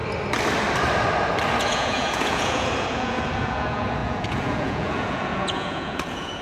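Badminton doubles rally: sharp racket strikes on the shuttlecock about once a second, with shoes squeaking on the wooden court floor, over the background noise of the hall.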